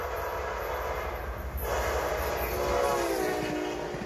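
Amtrak passenger train passing at speed, its locomotive horn blowing: a new blast starts about two seconds in and its pitch drops as the locomotive goes by. A steady low rumble from the train runs underneath.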